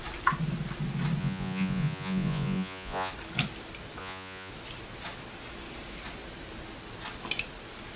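Fork scraping and tapping in a black plastic frozen-dinner tray while eating, giving scattered irregular clicks, with a low hum from about a half to two and a half seconds in.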